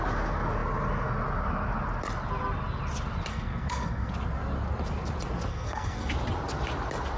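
Pickleball paddles striking a hard plastic pickleball in a doubles rally: four sharp pops about one and a half to two seconds apart, starting about two seconds in, with fainter ticks between them.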